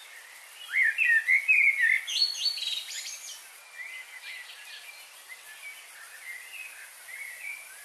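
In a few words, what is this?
bird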